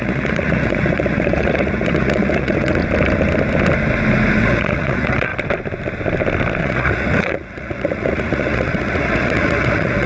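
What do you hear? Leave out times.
Steady, muffled running of the jet-ski engine that drives the flyboard, dull with little treble, overlaid by constant rubbing and knocking close to the microphone.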